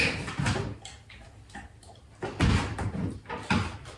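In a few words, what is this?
dog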